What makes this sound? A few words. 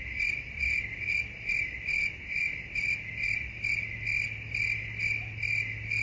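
insect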